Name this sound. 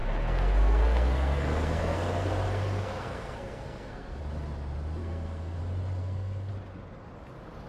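bus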